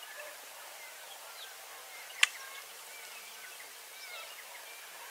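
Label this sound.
birds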